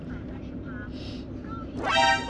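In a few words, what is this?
car horn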